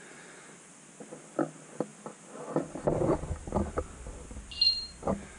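Irregular footsteps and knocks, starting about a second in and growing busier, with a low rumble of camera handling joining about halfway. A brief high chirp sounds near the end.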